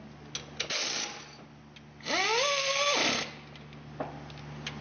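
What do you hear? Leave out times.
Cordless power driver running in the new A/C compressor's mounting bolts in about six short bursts, its motor pitch rising and falling as the bolts take up load.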